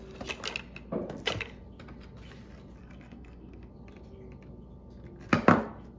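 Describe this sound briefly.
Hands handling cosmetics packaging on a stone countertop.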